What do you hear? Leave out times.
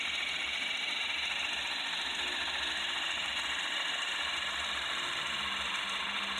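Two small battery-powered electric hobby motors whirring steadily as they spin the twin rotors of a popsicle-stick model helicopter, the rotors turning at about the same speed.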